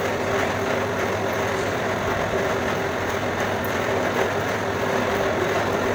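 Electric motor-driven churma-baati grinding machine running with a steady mechanical hum.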